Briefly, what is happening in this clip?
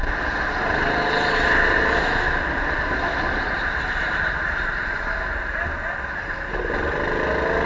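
Go-kart engine heard from the driver's seat, its pitch climbing several times as the kart accelerates down the straights and falling back into the corners.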